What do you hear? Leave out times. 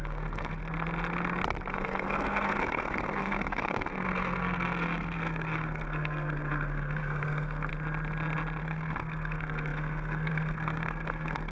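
Honda VFR800FI's V4 engine running under load.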